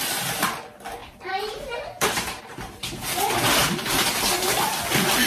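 A large, fully packed shopping bag being heaved up, its contents rustling and knocking, with one sharp knock about one and a half seconds in. A voice comes in over the second half.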